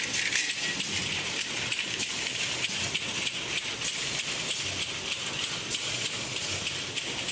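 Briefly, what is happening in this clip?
Vertical bottle washing machine running: water jets spraying inside its enclosure with a steady, rain-like hiss, and frequent sharp clicks from the glass bottles knocking together as they are fed through.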